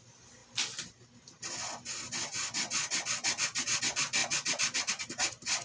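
Kalour soft pastel pencil rubbing on paper in rapid back-and-forth strokes, several a second, starting about one and a half seconds in: the cringy sound these pastel pencils make. A single click comes about half a second in.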